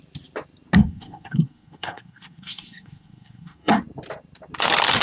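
A tarot deck being shuffled by hand: a sharp tap about a second in and another just before four seconds, then a half-second riffle of the cards near the end, the loudest sound.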